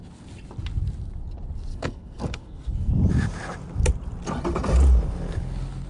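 Fishing gear being handled on a boat: the rod set down into its holder and hands on the console, making scattered clicks and knocks with a couple of dull thumps about three and five seconds in, over a low rumble.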